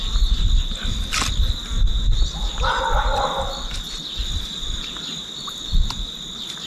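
A steady high-pitched insect trill runs throughout. Uneven low rumbling sounds on the microphone, and a light clink of a metal spoon against the plastic bowl comes a little under one and a half seconds in.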